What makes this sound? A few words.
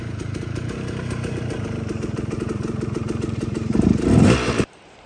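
dirt bike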